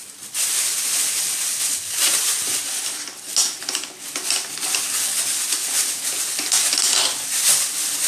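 Thin plastic bag rustling and crinkling as it is handled and pulled over a bowl, with a few sharp crackles partway through.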